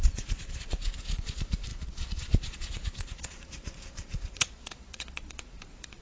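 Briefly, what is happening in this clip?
Hands rubbing and brushing against each other close to a sensitive microphone: a dense, dry rustling with soft thumps.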